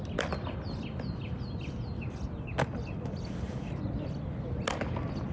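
Unarmed drill team's precision movements: three sharp single smacks of shoes and hands, about two seconds apart, the last the loudest.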